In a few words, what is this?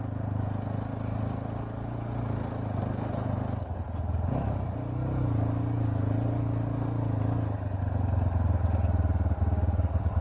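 motorcycle engine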